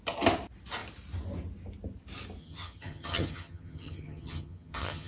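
A few faint clicks and knocks as a steel sugar tin is handled and tipped over a steel bowl of mango pulp.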